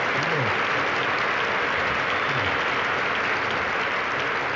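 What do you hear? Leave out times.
A large audience applauding.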